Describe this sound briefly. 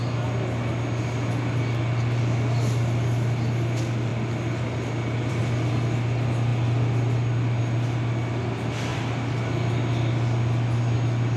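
R179 subway train standing at the platform with its doors open, its onboard equipment giving a steady low hum.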